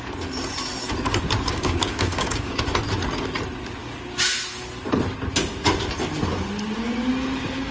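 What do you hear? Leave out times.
Rear-loader garbage truck's diesel engine running, with knocks and clatter of cardboard and recyclables being tipped into the hopper.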